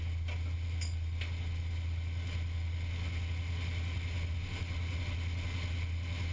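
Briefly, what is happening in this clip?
Pontiac 455 V8 in a Buick station wagon, heard from inside the cabin, running at light throttle as the car rolls slowly.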